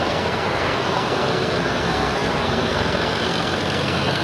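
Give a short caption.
English Electric Class 37 diesel-electric locomotive hauling a freight train slowly past, its engine running with a steady low drone over the rumble of wheels on the rails.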